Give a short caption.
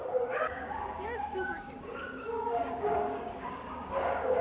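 Many kennelled dogs barking and yipping at once in a shelter kennel room, a continuous chorus with background voices.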